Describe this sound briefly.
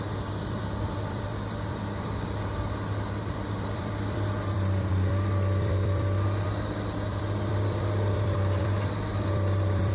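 An engine running steadily.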